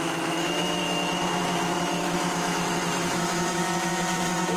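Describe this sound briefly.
Small piston engines of a four-engine radio-controlled Super Constellation model running steadily on the ground.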